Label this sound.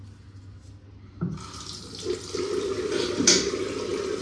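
water tap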